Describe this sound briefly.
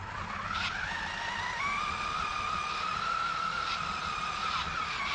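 Electric motor and gears of a Maisto radio-controlled monster truck whining as it drives, the pitch rising as it speeds up and falling as it slows, over the rumble of its tyres on the ground.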